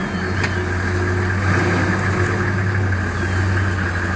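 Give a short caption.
A vehicle engine running at idle.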